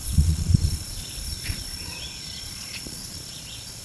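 Wind buffeting the microphone in the first second, then a faint steady high insect drone with a few short bird chirps.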